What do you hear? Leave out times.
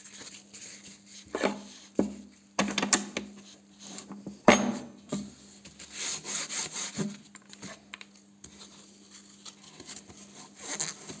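Hands handling and folding denim cloth wraps and other wrapping material on a tabletop.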